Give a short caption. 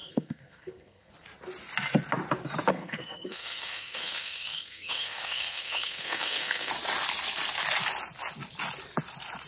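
Light clinks and knocks of dishes and utensils handled on an outdoor table, with a bird giving runs of short chirps several times.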